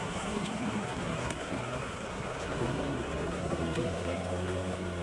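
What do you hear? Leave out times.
Fendt Vario tractor's diesel engine running as it pulls a heavy tipping trailer away.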